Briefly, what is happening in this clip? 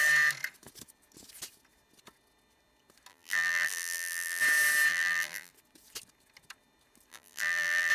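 Drill press running with a steady whine while a 2¾-inch Forstner bit bores into Kaizen foam.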